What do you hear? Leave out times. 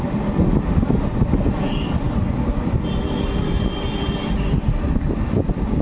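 Road traffic noise, a steady rumble of engines and road or wind noise, with vehicle horns beeping.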